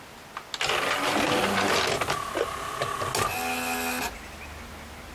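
Motorized disc tray of a Sony MDP-533D laserdisc player closing with a CD on it: a rattling mechanical run, a sharp click about three seconds in, then a short motor whine that stops about a second later.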